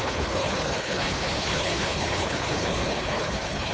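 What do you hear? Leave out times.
Freight train's covered hopper and tank cars rolling past, a steady loud noise of steel wheels running on the rails.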